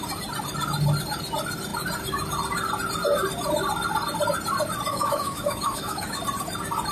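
Richpeace L1500 high-speed multi-needle quilting machine running steadily while stitching a comforter: a fast, continuous chatter with a faint steady hum underneath.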